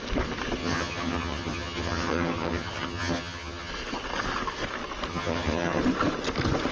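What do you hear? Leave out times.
Mountain bike riding down a loose dirt trail: steady tyre noise on the ground, with frequent knocks and rattles from the bike over bumps.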